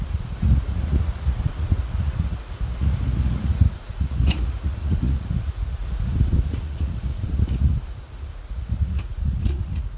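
Wind buffeting the microphone in an uneven low rumble, with a few sharp clicks of wire and pliers as the wire is bent and twisted, the sharpest about halfway through.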